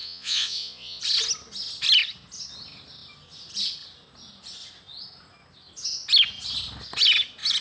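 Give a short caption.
House sparrows chirping.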